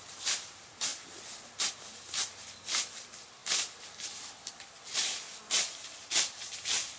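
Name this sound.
sickle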